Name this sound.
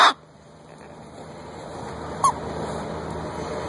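predator call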